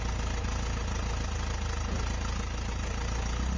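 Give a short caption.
VW T2 camper's air-cooled flat-four engine with a JK Stainless single quiet-pack exhaust, heard from the rear bumper near the tailpipe.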